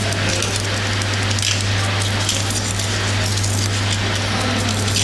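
Steady low hum with hiss behind it, and a few faint crisp ticks and scrapes from a paring knife peeling the dry skin off an onion.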